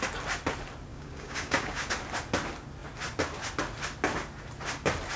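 Light, irregular thuds and scuffs of feet in soft moccasin boots hopping side to side on a foam play mat, several landings a second.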